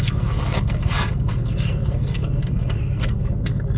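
Short scraping and crackling sounds of styrofoam takeout boxes being handled and fried food being eaten, over a steady low hum inside the car cabin.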